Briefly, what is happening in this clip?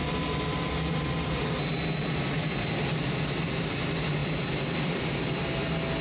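Cabin sound of an Aérospatiale Gazelle helicopter.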